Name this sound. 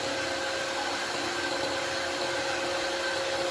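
jigsaw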